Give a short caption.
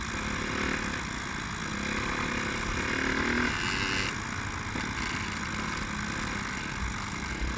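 Honda CRF four-stroke dirt bike engine running steadily as it rides along a gravel trail, heard from the rider's helmet camera with constant wind rush.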